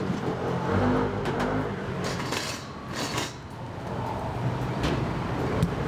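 Busy street-market background noise, with a motor vehicle passing about a half to one and a half seconds in and a couple of sharp clicks later on.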